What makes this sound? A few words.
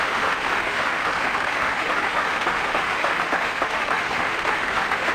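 audience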